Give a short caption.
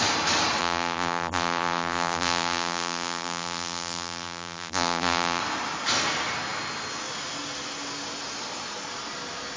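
Small stainless-steel sausage filling machine for casing-free sausage running with a steady mechanical noise.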